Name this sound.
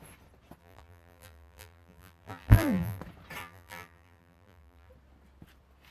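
punching bag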